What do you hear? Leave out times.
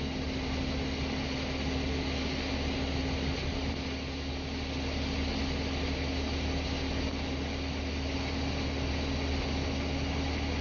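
Scania N94UD double-decker bus under way, heard from the upper deck: its nine-litre five-cylinder diesel and drivetrain give a steady drone with a held whine.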